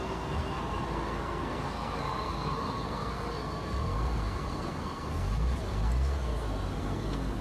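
Tram running, with a faint electric motor whine over a steady rolling noise. A low rumble swells up about halfway through and again near the end.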